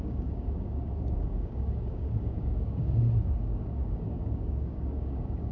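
A car driving, with a steady low road rumble and a brief low hum about two and a half seconds in.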